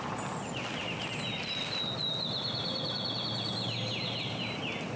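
Small birds singing rapid, dry trills in woodland. Several trills of evenly spaced notes start and stop, each a second or two long. The highest and clearest one falls in the middle.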